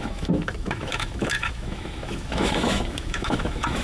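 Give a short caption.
Scattered small plastic clicks and rattles of hands working a wiring connector loose from the coil under an HEI distributor cap, a few sharper clicks among them, over a faint steady low hum.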